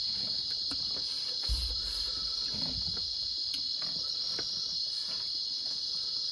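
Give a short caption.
Steady high-pitched insect chorus.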